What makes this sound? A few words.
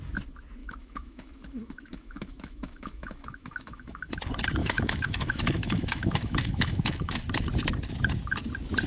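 digging stick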